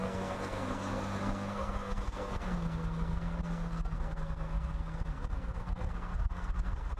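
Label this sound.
car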